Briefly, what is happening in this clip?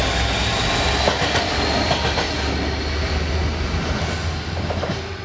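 Class 66 diesel-electric locomotive passing at speed, its two-stroke V12 diesel giving a deep rumble while the wheels clatter over rail joints.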